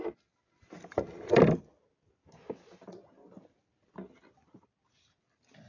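Irregular knocks and scrapes on a small boat's hull, loudest about a second in, then a few softer ones.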